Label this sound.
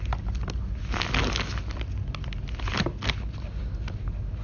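rubber glove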